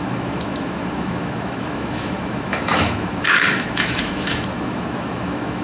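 Plastic Lego pieces clicking as they are handled, with a louder short clatter about three and a half seconds in and a few smaller clicks around it.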